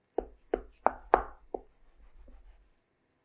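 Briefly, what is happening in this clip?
Steel bench scraper chopping down through soft dough onto a wooden cutting board: a quick run of about five knocks.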